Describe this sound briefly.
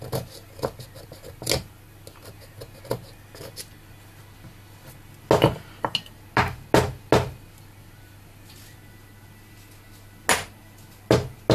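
Steel parts of a dismantled Kromer Protector lock handled by hand on a table: scattered light clicks and knocks.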